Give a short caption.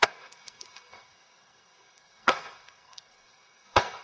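Axe splitting firewood on a chopping block.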